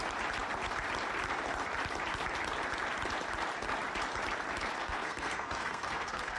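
A crowd applauding steadily: dense, even clapping with no break.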